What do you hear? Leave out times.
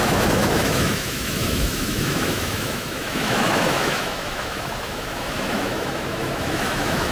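Small waves washing up on a sandy beach.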